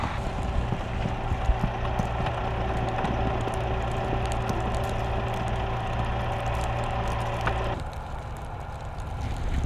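A vehicle engine running steadily with a low, even hum; the sound changes abruptly about eight seconds in.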